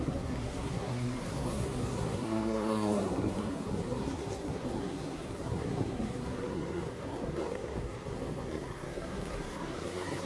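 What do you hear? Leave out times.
Road traffic: running vehicle engines over a steady hum of road noise.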